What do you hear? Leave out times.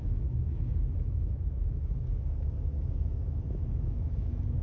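Car driving on a wet road, heard from inside the cabin.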